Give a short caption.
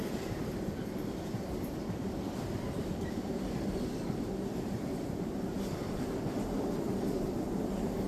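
Container wagons of a freight train rolling past close by.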